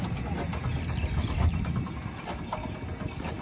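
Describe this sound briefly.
Ox-driven kharas flour mill at work: the large iron gear wheel and millstone turn with a steady low rumble and light clatter, with oxen's hooves on the dirt now and then.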